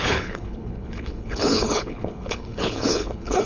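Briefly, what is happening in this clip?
Close-up eating sounds: biting, tearing and chewing tender braised pork rib meat pulled from the bone by hand. The sound is a string of irregular wet smacks and crunchy clicks that come in thicker flurries now and then.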